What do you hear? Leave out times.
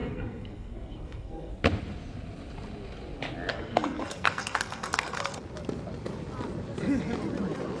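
Inline skate wheels rolling on asphalt, broken by several sharp knocks of skates striking the takeoff ramp and landing back on the ground, with voices in the background.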